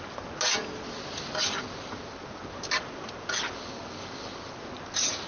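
Metal tongs clacking and scraping against a Muurikka steel griddle pan as noodles and vegetables are tossed, about five short strokes spread through, over a faint steady sizzle.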